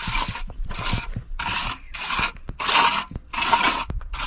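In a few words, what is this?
scraping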